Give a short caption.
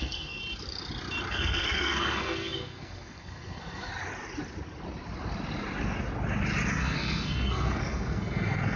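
Road traffic passing on a flyover: vehicle engines and tyres.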